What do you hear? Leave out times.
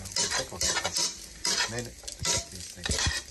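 Metal spoon scraping and clicking against a frying pan in quick, irregular strokes while sliced Chinese sausage sizzles in its own rendered fat.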